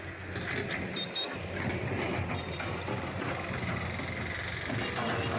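Komatsu excavator's diesel engine running steadily as the machine digs soil, getting a little louder about four and a half seconds in.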